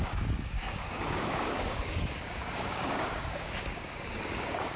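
Small waves washing onto a sandy shore, the rush of water rising and easing in slow swells, with wind rumbling on the microphone.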